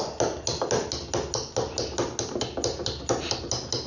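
Metal whisk clacking against a plastic mixing bowl, about four quick knocks a second, as it stirs a stiffening rice-flour dough.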